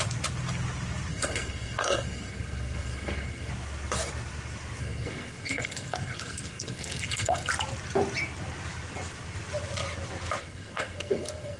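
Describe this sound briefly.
Kitchen knife chopping fresh herbs on a wooden chopping board.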